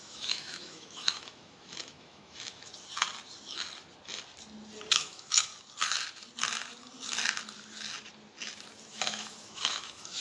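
Charcoal being bitten and chewed close to the mouth: irregular crisp crunches, several a second, with the sharpest bites about five seconds in.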